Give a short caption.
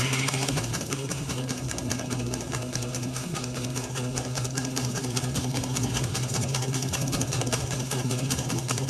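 1920s Domestic sewing machine running with a fast, steady needle clatter over a hum.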